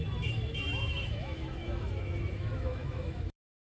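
Low, steady road and engine rumble heard inside a moving car, with a brief high tone about half a second in; the sound stops abruptly about three and a half seconds in.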